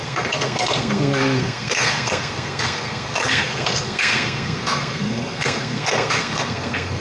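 Irregular sharp clicks and taps of metal and plastic parts inside an opened rice cooker base, as the thermostat switch lever and its contacts are pushed and worked by hand. The contacts are being adjusted because they stand too far apart to close.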